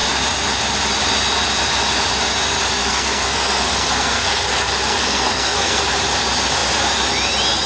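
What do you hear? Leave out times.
Turbine engines of a Mystic powerboat running at low power with a steady jet-like whine and rush.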